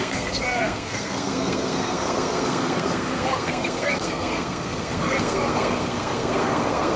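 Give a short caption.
Outdoor soccer-match ambience: distant shouts and calls from players on the pitch over a steady low hum and background noise.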